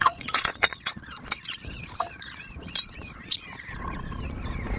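Many quick high chirps and peeps from small birds, with a few sharp knocks and clatters of cookware being handled.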